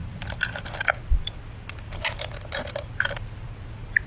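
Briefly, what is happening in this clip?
Hand ratchet clicking in several short runs as bolts on a motorcycle engine's timing cover are loosened, with a few single sharp metal clicks and taps between.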